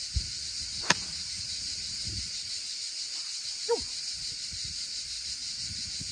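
Golf club striking the ball on a short pitch shot: a single sharp click about a second in. Underneath runs a steady high hiss and gusty wind rumble on the microphone.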